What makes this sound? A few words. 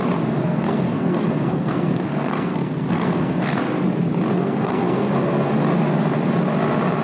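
ATV engine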